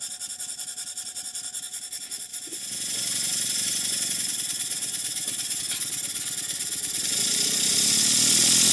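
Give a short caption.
Stuart 10V model steam engine running steadily on compressed air, with fast, even exhaust beats and a hiss.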